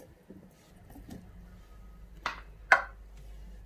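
Two short, sharp clicks about half a second apart, the second louder, from handling a glass jar packed with black olives and coarse salt. Under them is a faint low hum.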